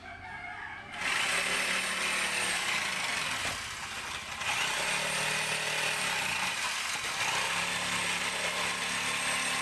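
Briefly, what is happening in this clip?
Electric jigsaw sawing through a curved wooden plank.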